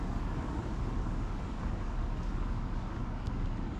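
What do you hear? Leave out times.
City street ambience.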